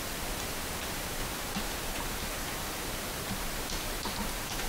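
Keystrokes on a computer keyboard: faint, irregular clicks while typing, with a quicker run of them about four seconds in, over a steady background hiss.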